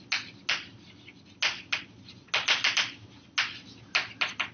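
Chalk writing on a blackboard: a run of short, sharp taps and scratches as the letters go down, some single and some in quick clusters of three or four.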